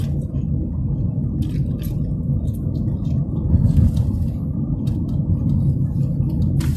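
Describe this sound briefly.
Steady low road and engine rumble inside a moving car's cabin.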